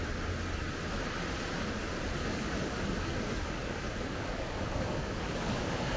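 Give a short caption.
Surf breaking and washing in over a rocky, weed-covered shore.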